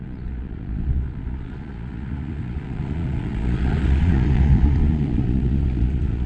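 A vehicle going by, its noise swelling to a peak about four to five seconds in, over a ragged low rumble of wind on the microphone.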